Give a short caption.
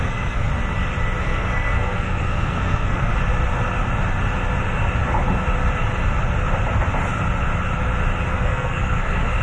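The EMD 645F3 diesel prime mover of a MotivePower MP36PH-3C locomotive, heard from inside the locomotive and running loud and steady with the train under way. Faint high whining tones sit over its deep rumble.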